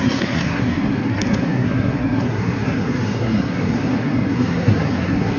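Steady low mechanical hum with a constant tone, running evenly without change.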